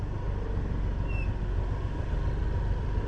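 Motor scooter engine running steadily as the bike rolls slowly, with a low rumble of engine and road noise.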